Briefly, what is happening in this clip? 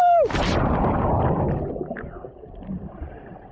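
River water gurgling and sloshing, with scattered small clicks.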